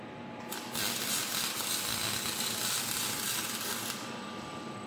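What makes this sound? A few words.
welding arc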